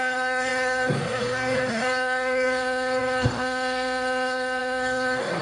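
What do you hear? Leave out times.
A steady mechanical hum made of several even tones.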